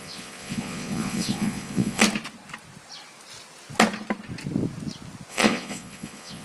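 Axe splitting firewood: three sharp chops into a log, about a second and a half apart, with quieter clatter between the strikes.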